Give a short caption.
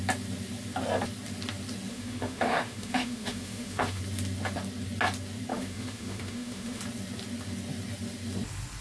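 Chopped onions and spices sizzling in oil in a frying pan while a metal spoon stirs them, scraping and clinking against the pan at irregular moments.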